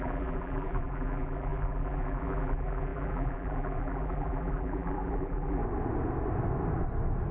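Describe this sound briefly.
Twin jet engines of an Airbus A320-family airliner climbing away after takeoff.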